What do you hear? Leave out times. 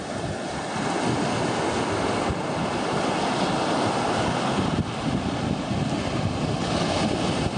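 Surf washing on the beach, with wind buffeting the microphone.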